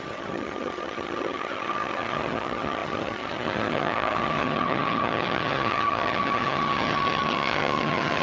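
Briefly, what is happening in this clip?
Airbus A350 airliner's Rolls-Royce Trent XWB turbofans running at takeoff power as it climbs out past.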